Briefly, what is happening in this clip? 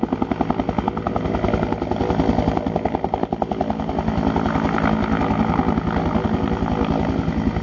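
Agusta-Bell 205 helicopter hovering low, its two-bladed main rotor beating rapidly and steadily over the continuous run of its turboshaft engine.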